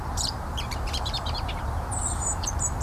a robin against the distant white noise of the A303
14 January 2018, 14:30